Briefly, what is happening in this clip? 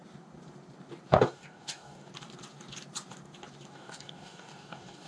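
Gloved hands turning chicken thighs in a wet marinade in a glass baking dish: faint squishing and patter of small clicks.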